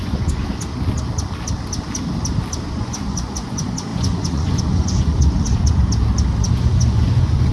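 Outdoor ambience: a steady low rumble, with a regular series of short, high-pitched chirps, several a second, repeating without a break.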